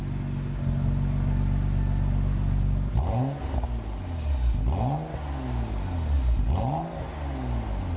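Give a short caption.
BMW F12 640i's turbocharged 3.0-litre inline-six heard at the tailpipes through a HE'ART aftermarket exhaust system.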